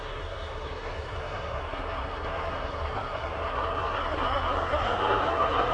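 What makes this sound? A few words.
diesel locomotive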